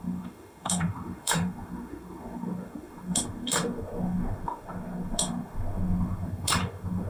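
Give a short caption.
Computer mouse clicking at irregular intervals, some clicks in quick pairs, over a faint steady low hum.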